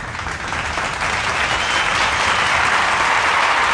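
Applause, swelling about a second in and holding steady.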